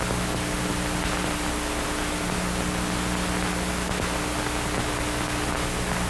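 Steady hiss and low hum of an old film soundtrack, with a few faint clicks.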